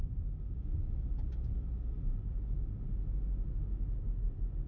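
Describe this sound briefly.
Car driving, heard from inside the cabin: a steady low rumble of engine and tyres on the road, with scattered light clicks.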